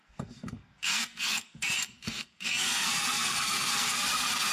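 DeWalt cordless drill spinning a valve seat cutter in a motorcycle cylinder head's exhaust valve seat, cutting the 45-degree seat: several short trigger blips, then a steady run from about two and a half seconds in.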